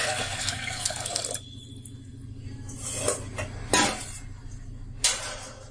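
Water poured from a stainless-steel bowl into a steel pot, splashing for about two seconds, then three short sharp sounds as the pouring ends.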